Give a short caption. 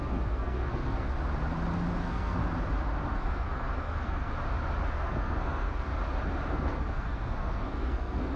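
Exterior driving noise of a small city car on the move: a steady rumble of tyres on the road and wind on the outside-mounted microphone.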